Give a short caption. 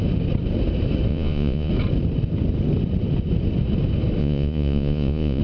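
Airflow of a hang glider in flight rushing over the glider-mounted camera's microphone: a loud, steady wind roar, heaviest in the low end.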